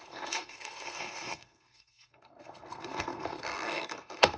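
Cardboard-and-plastic collection box being opened by hand: scraping and tearing of the packaging in two stretches with a short pause about halfway, then one sharp knock near the end, the loudest sound.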